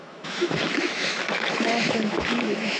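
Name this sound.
footsteps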